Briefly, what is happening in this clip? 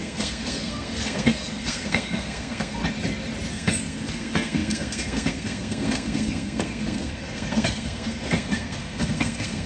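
Passenger coaches of an Indian express train rolling past, wheels clattering steadily over rail joints and points. A few brief faint wheel squeals come in the first part.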